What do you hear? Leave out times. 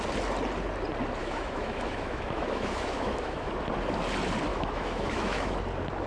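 Flowing river water rushing steadily.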